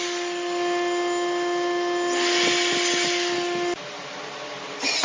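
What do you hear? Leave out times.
Power drills working pine.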